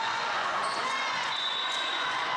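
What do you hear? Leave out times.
Volleyball rally in a gym: sneakers squeaking on the sport-court floor in short held squeals, sharp slaps of the ball being played, over players' and spectators' voices.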